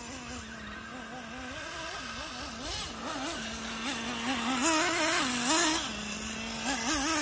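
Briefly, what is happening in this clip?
Radio-controlled off-road buggies being driven round a dirt track, their motors revving up and falling back over and over, with steady stretches between throttle bursts.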